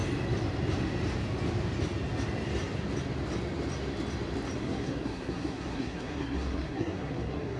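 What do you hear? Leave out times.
Freight cars of a mixed manifest train rolling past on the rails, the wheels clicking rhythmically over the rail joints.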